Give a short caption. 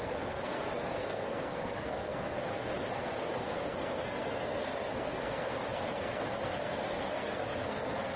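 River rapids in spring flood, high and brown with snowmelt: the loud, steady rush of turbulent water.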